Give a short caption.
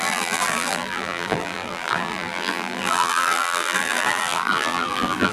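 Cordless drill-driver backing out two of a water heater's cover screws.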